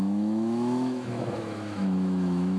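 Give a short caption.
BMW exhaust through a Megan Racing aftermarket muffler, heard at the twin tailpipes while the engine is revved again and again. The pitch climbs and falls back several times.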